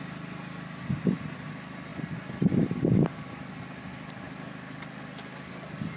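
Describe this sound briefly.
Steady low hum from a parked Volkswagen New Beetle cabriolet.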